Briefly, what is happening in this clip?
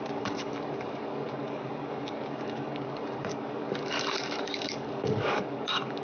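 A quiet room with a faint steady hum. Late on come crinkling and a few small clicks and knocks as a plastic cold-brew coffee pouch is handled over a plastic tumbler of ice, with one sharper knock among them.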